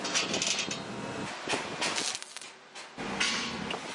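Several metallic clanks and knocks with a bright ring: heavy steel screw-conveyor flight discs being handled and fitted onto a steel pipe shaft.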